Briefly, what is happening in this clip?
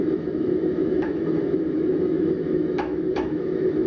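Ball-peen hammer striking a red-hot steel bar to bend it around the post of a bending jig held in a bench vise.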